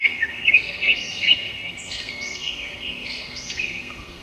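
Birds chirping: a busy run of short, quickly repeated high chirps, several overlapping, starting right after a moment of silence.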